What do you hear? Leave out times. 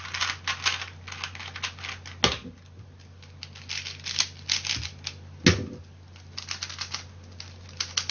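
Fast plastic clicking and clacking of a 3x3 speedcube being turned by hand, in bursts with short pauses between runs of turns, with an occasional louder knock.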